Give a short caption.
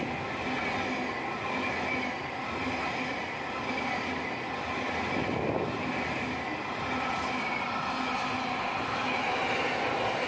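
Network Rail track renewal train of heavy wagons rolling past at close range, with a steady wheel squeal and irregular clacks over the rail joints.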